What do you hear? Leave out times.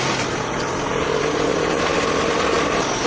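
Motor vehicle engine running steadily while driving along a road.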